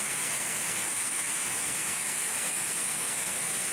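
Waterfall rushing into its plunge pool: a steady, even roar of falling water.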